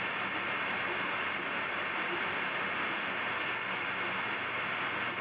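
A steady, loud wash of hiss with no words in it, high- and low-pass filtered and turned back up, so that it is cut off sharply above and thin at the bottom. A faint steady whistle runs through it.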